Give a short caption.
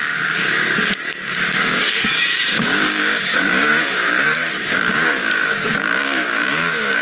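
Husqvarna FX 350 four-stroke single-cylinder dirt bike engine being ridden off-road, its pitch rising and falling again and again with the throttle. Sharp knocks and clatter sound over it throughout.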